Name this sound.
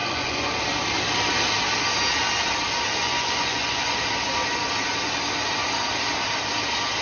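sawmill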